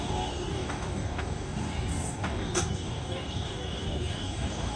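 Steady low rumble of street traffic, with a single sharp click about two and a half seconds in.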